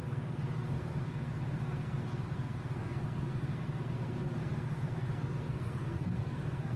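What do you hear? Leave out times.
Room tone.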